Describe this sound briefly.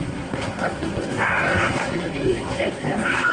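Passers-by talking in a narrow stone lane.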